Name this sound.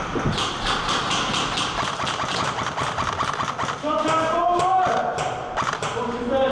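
airsoft gun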